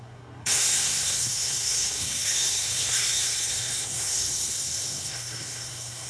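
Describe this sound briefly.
Butane gas hissing out of an Eagle torch lighter's fill valve, held open with a paper clip to purge the tank.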